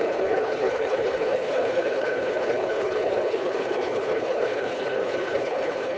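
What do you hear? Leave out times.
Model train freight cars rolling past on three-rail O-gauge track: a steady rumble of metal wheels on the rails, with a thin, steady high whine running underneath.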